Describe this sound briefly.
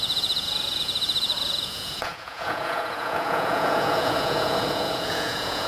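Distant aerial firework shells bursting.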